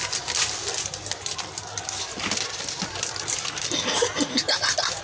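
Small plastic sachets of chocolate powder crinkling and crackling as they are squeezed and handled while being eaten, with sharper, louder crackles about four to five seconds in. Brief muffled vocal sounds come in at the same time.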